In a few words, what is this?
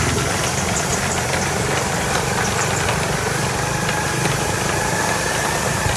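motorcycle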